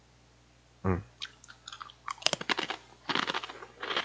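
Close-miked chewing of a crunchy snack: a run of irregular crunches that comes thicker in the last second and a half.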